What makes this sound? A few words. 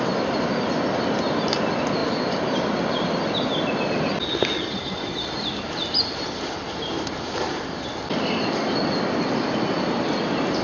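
bird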